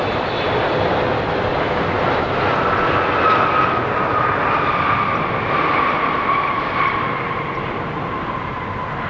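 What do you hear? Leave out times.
Jet airliner noise from a Boeing 777-300ER's GE90-115B engines going past.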